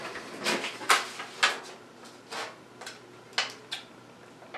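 A paper leaflet rustling and crinkling in several short, separate bursts as it is handled and held against a katana blade to test the edge's sharpness.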